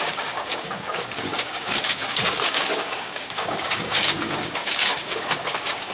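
English bulldog puppies playing, giving short low grunting sounds, with scattered clicks and rustles from their paws scuffling on carpet and newspaper.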